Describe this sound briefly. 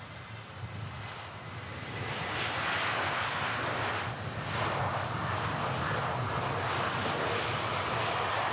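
Airbus A320neo with CFM LEAP-1A jet engines rolling out just after touchdown.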